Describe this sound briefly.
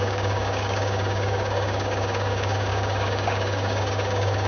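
Film projector running: a steady mechanical rattle over a constant low hum.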